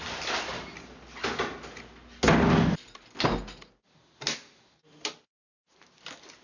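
A door slams loudly about two seconds in. After it come a few short clicks and knocks of a round doorknob being turned.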